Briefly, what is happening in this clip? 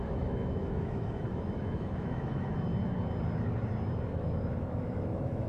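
A steady low rumbling drone with a few faint held tones above it, unchanging throughout.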